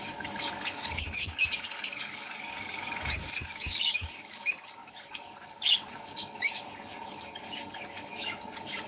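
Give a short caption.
Budgerigars chirping and squawking in short, scattered bursts of high-pitched calls, over a steady faint hum.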